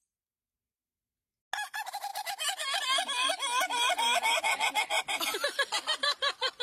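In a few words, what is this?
rooster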